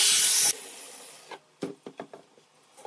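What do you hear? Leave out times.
Angle grinder with a sanding disc running steadily as it sands pine slats.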